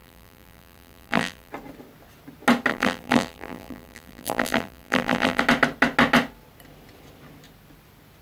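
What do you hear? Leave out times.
Sharp metallic clicks and taps of small lock parts being handled: the brass pins and plug of a Mul-T-Lock Junior cylinder and a pair of tweezers over a wooden pin tray during repinning. The clicks come in scattered clusters.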